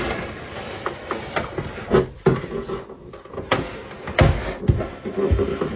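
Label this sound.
television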